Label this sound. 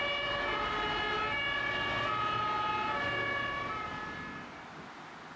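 siren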